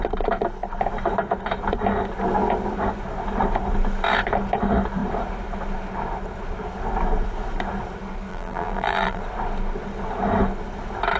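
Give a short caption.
49er skiff sailing fast through chop: water rushing along the hull, with repeated sharp slaps and splashes as it hits the waves and a steady low hum underneath.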